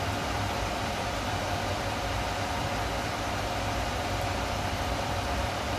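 Steady electrical hum and fan-like hiss of an automatic instant-ramen cooking machine, with a constant droning tone over the hum.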